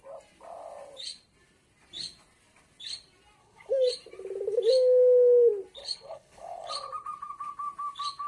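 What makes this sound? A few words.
dove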